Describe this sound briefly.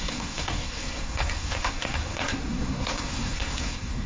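Typing on a computer keyboard: irregular keystrokes coming in short runs with brief pauses between.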